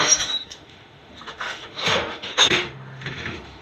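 Aluminium sliding screen door panel rattling and scraping against its frame and track as it is worked loose and lifted out, in a few loud scrapes, the last about two and a half seconds in.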